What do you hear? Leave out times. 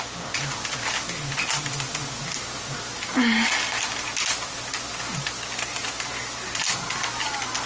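Plastic Rubik's Cube being twisted by hand: irregular clicking of the layers turning, with now and then a sharper snap.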